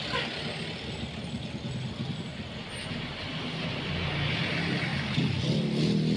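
Diesel engines of a box truck and a coach bus running as they pass close by, over a steady traffic rumble. About five and a half seconds in, a heavy truck's engine revs up, its pitch rising.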